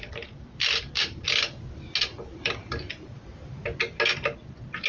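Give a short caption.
Ratchet wrench clicking in short runs with brief pauses as the bolts of a clutch pressure plate on an engine's flywheel are turned, with metal tool clinks.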